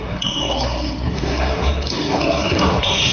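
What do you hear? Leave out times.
Badminton hall ambience: sports shoes squeaking on the wooden court floor under a murmur of voices.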